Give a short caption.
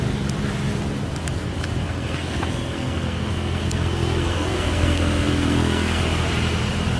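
A motor engine running steadily at low revs, with scattered faint clicks over it.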